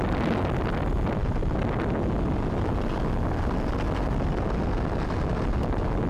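Wind rushing over the microphone from a moving car's open window, mixed with road noise; loud and steady throughout.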